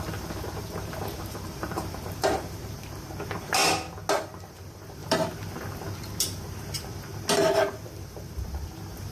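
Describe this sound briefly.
Water boiling steadily in a frying pan of meat, with metal tongs clinking and knocking against the pan as the pieces are turned.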